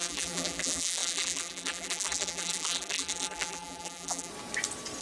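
Foil Yu-Gi-Oh booster pack wrapper crinkling in the hands as it is worked open, with many short, irregular crackles.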